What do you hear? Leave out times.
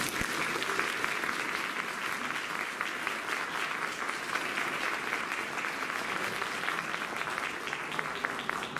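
The last chord of a violin, cello and piano trio fades away.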